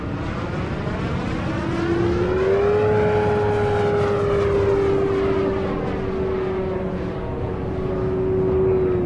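Electric-powered RC warbird (86-inch Legend Hobby A-1 Skyraider) flying past overhead: a steady motor-and-propeller whine that rises in pitch about one and a half seconds in, holds, and drops off just before the end. The sound swells as the plane passes.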